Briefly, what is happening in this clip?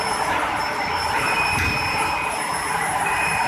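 Hydraulic power unit of a two-station rubber molding press running.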